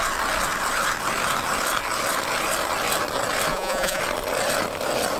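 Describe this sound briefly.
Ice auger boring through thick lake ice.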